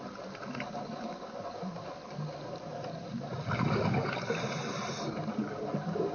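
Underwater ambience: a steady watery hiss, with a louder gushing rush about three and a half seconds in that lasts a second or so.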